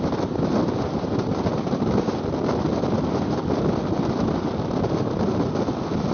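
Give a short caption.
Passenger train running at speed, heard from an open carriage window: a steady rush of wheels on rails and air, with wind buffeting the microphone.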